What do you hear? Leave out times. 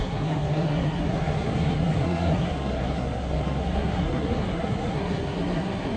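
Scania L94UB bus engine, heard from inside the saloon.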